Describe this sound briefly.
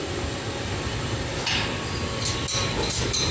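A macaw's beak and claws clicking on the wire bars of its cage as it grips and climbs.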